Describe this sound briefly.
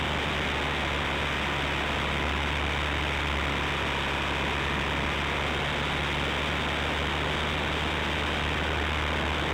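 Small RC airplane's electric motor and propeller running steadily in flight, heard from a camera on board as a loud, distorted rush of prop wash and wind with a faint steady whine.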